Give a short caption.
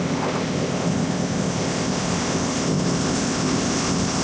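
JR West 221 series electric train running past and moving away, a steady low rumble of wheels and running gear on the rails.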